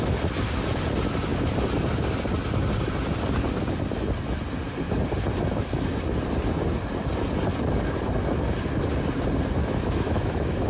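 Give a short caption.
A train running along the track: a loud, steady rumble of wheels on rails.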